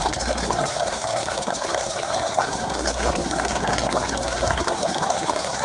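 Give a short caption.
Pot of Guinness Irish stew at a heavy rolling boil, bubbling and popping steadily as it cooks down to thicken.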